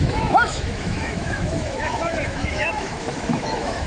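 Dragon boat paddles splashing and water rushing as the crew paddles hard, under wind noise on the microphone. Scattered faint shouted voices come and go over it.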